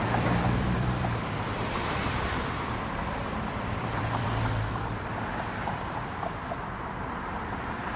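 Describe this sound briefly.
Highway traffic.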